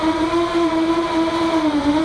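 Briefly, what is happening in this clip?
Walkera F210 racing quadcopter's four brushless motors and propellers whining steadily in flight.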